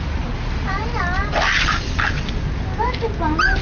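A cat meows in short, bending calls, once about a second in and again about three seconds in. Between them comes a loud, short crunch of the cat chewing a pork trotter bone.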